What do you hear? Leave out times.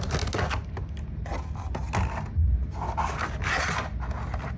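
A clear plastic blister pack being handled and opened: scattered sharp clicks and taps of the stiff plastic.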